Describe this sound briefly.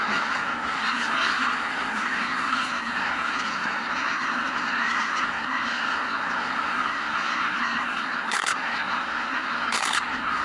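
A huge flock of greater white-fronted geese calling without a break as they fly in to roost, a dense chorus of overlapping honks.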